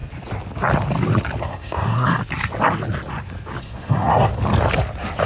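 Boston terriers wrestling in play, making short bursts of dog vocal noise about half a second in, around two and a half seconds in and near four and a half seconds in.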